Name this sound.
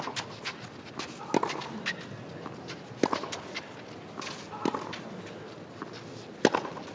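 tennis rally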